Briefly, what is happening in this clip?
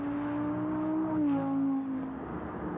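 Audi R8 V10 Spyder's naturally aspirated V10 engine driven hard, its pitch repeatedly climbing under acceleration and falling back as it shifts or lifts off.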